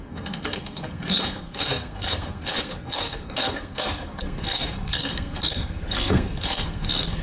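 Hand socket ratchet clicking as it loosens the fuel tank mounting bolts on a Suzuki DR650, in an even rhythm of about two to three clicks a second. One dull knock about five and a half seconds in.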